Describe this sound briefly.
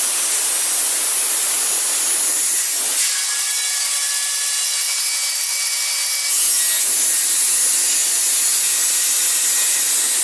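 Angle grinder with a cut-off disc cutting a steel sheet-metal door panel.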